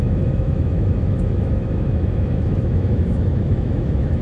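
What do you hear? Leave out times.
Steady noise inside the cabin of an Airbus A319 climbing after take-off: a loud low rumble from its wing-mounted turbofan engines, with a few steady whining tones above it.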